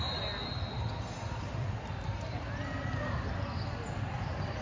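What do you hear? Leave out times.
Basketball bouncing on a hardwood gym floor as a player dribbles up the court, under a steady background of player and spectator voices in a large gym.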